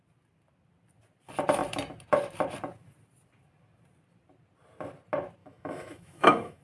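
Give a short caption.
Metal teaspoon scraping and clinking against dishes, and plates and bowls being handled on a table. It comes in about five short bursts of clatter with quiet gaps between.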